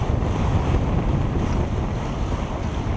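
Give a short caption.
Steady wind noise buffeting the microphone, over water rushing along the hull of a sailing yacht under way.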